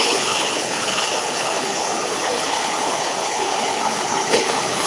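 Steady outdoor background hiss with no clear events, and a faint tick about four and a half seconds in.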